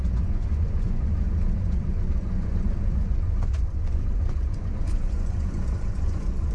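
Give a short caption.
Cessna 150's four-cylinder Continental O-200 engine and propeller at idle, a steady low drone heard inside the cabin as the plane rolls out on the runway after landing.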